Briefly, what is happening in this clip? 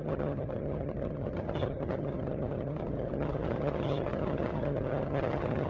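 Motorcycle running down a road as heard from the handlebars.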